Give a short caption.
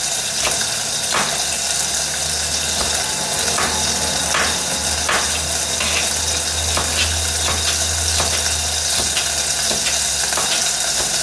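Steady sizzle of hot oil frying in a pan, with irregular sharp taps of a knife on a plastic cutting board as green pepper is cut into strips.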